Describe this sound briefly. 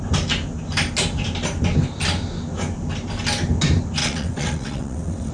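Threaded end piece of a steel pinball playfield rotisserie being turned by hand into its powder-coated upright: a run of irregular light clicks and creaks as the threads bind and turn.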